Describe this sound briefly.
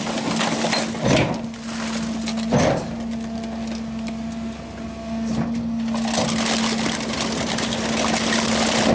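Garbage truck's hydraulic packer running with a steady hum while its blade crushes trash bags full of aluminium cans in the hopper, a dense crunching and crackling with knocks now and then.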